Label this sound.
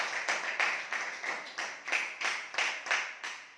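clapping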